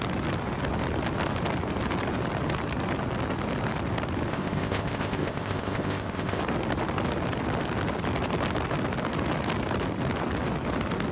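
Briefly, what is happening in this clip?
Heavy, steady wind buffeting on a phone microphone, mixed with the road noise of a car moving at highway speed.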